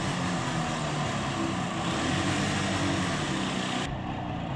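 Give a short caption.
1972 Yamaha DS7's two-stroke parallel-twin engine running under way, revving up and easing off as it pulls through the gears, its pitch climbing several times. The engine has just been revived after years of sitting, and its clutch plates have just broken free.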